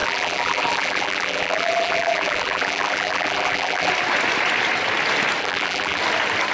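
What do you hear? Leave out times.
Sustained applause from a large gathering of delegates, starting suddenly.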